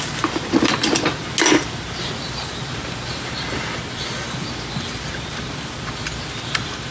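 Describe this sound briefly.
Scattered small clicks and taps of hands handling wires and small plastic parts on an RC car chassis, with a few sharper knocks.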